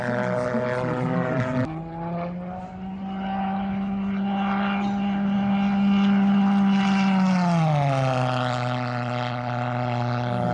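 Radio-controlled model aircraft's engine running in flight: a steady engine note that rises slightly about two seconds in and drops in pitch about eight seconds in.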